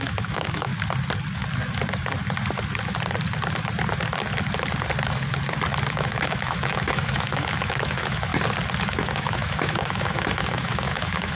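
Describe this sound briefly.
Rain falling on a canal's water surface and the vegetation around it.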